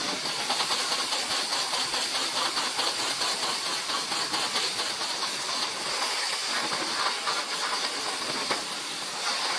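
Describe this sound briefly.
High-pressure water jet from a pressure-washer lance spraying against a car's body panels: a steady hiss of spray that goes on without a break.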